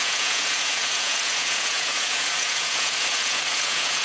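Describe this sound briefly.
Homemade multi-cam, rocker-arm machine running at high speed.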